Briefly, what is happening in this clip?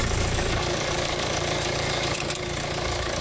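2011 Hyundai Tucson ix engine idling steadily, heard close up in the open engine bay.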